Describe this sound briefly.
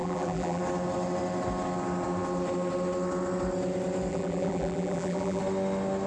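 Sport bike's engine running at a steady cruise with an even drone.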